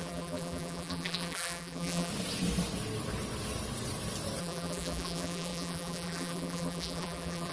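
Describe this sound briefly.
Broth bubbling at a steady boil in a pan on a gas stove.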